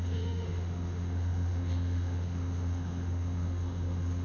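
A steady low electrical hum, an appliance or motor running without change.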